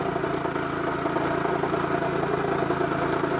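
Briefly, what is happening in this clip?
Petrol-engine abrasive rail saw running steadily at speed while its cutting disc grinds through a steel rail: a constant engine drone with a high grinding hiss.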